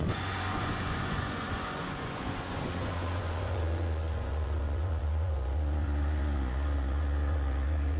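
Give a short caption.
Outboard motor of an Addictor mini-boat running at speed, with wind and water rushing over the microphone.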